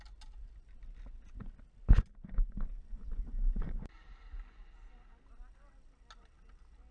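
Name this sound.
zipline trolley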